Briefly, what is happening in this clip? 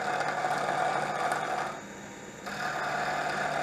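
Wood lathe spinning wooden slimline pen blanks on a mandrel at about 2300 RPM while a turning tool, riding the bevel, cuts them round.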